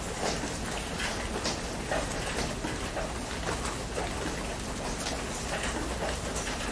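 Heavy rain falling steadily, with irregular sharp taps of drops hitting a surface close by.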